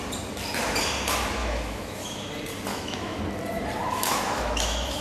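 Badminton rally: rackets strike the shuttlecock in sharp hits roughly a second apart, the loudest near the end from a player close by, with the sound ringing in a large sports hall.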